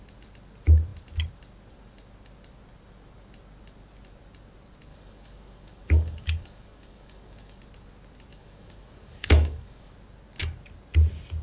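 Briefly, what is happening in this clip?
Computer mouse clicking irregularly, singly and in quick pairs, each click with a dull thump, during clone-stamp retouching. The clicks come in clusters.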